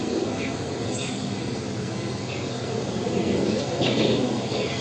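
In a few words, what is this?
ambience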